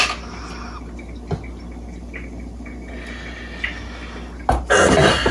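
A few faint clicks and knocks of kitchen items being handled on a counter, then a man clearing his throat near the end.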